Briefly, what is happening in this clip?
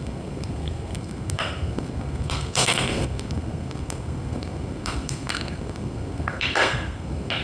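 Small plastic toy cases handled and snapped open and shut.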